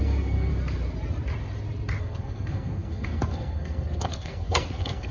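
Badminton rackets striking a shuttlecock in a rally: a string of sharp hits, the loudest about four and a half seconds in, over a low steady rumble.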